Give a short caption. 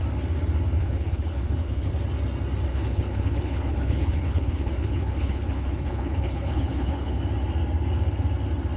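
Boat engine running steadily, a deep continuous hum.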